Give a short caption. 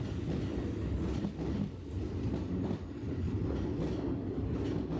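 Kintetsu 3200 series electric train running.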